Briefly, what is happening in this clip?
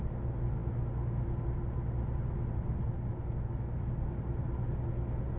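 Steady drone of a heavy truck's diesel engine and road noise inside the cab, driving at a constant speed on a highway. A deep rumble dominates throughout.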